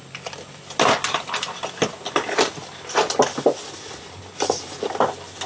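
A plastic bag of jigsaw puzzle pieces being handled in a cardboard box: scattered light knocks and rustles, the loudest about half a second in.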